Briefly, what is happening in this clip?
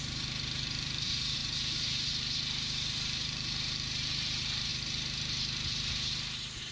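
Pressure washer blasting water at a greasy engine block to rinse off degreaser.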